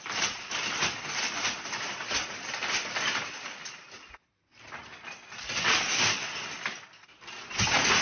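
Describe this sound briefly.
Thousands of wooden Kapla planks clattering and cascading as a big plank tower and its domino runs collapse in a chain reaction. It comes in several waves with brief pauses between them.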